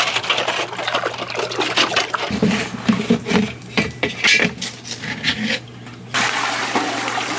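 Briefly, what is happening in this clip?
Quicklime slaking in water in a galvanized tub, the mix boiling and bubbling from the heat of the reaction.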